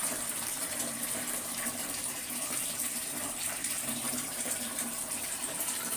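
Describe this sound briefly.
Water splashing and sloshing as live snails are rubbed and rinsed by hand in a plastic basin of water, over steadily running water.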